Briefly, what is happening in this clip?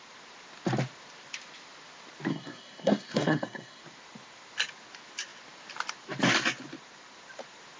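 Irregular short knocks and rustles of small pet-supply containers being picked up and moved about on a carpeted floor.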